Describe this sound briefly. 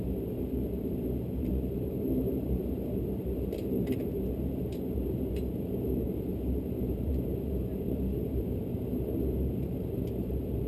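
Bombardier Dash 8 Q400's Pratt & Whitney PW150A turboprop engines and propellers droning steadily at taxi power, heard from inside the cabin.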